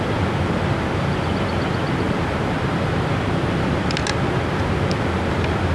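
Steady hiss of outdoor background noise, with two sharp clicks close together a little after the middle.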